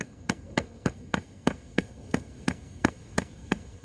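The small saw blade of a multi-tool sawing through a thin dry stick, in quick even strokes of about three a second, each one a short sharp rasp.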